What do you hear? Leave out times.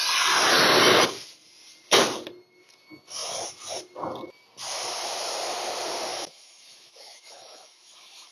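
HVLP turbine spray gun (Titan Capspray 95) hissing in bursts as its trigger is pulled and released, spraying wood stain onto a beam.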